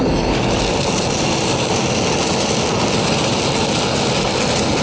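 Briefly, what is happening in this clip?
Handheld gas kitchen torch burning with a loud, steady hiss as it flame-sears a slice of A5 wagyu.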